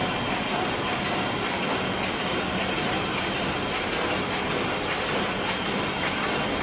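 Paper lunch box and hamburger box erecting machine running, a steady dense clatter of its forming and conveying mechanisms with rapid clicking.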